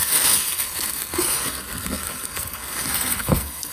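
Plastic packing wrap rustling and crinkling as a hand digs through a cardboard box, with small clicks and one loud thump about three and a half seconds in.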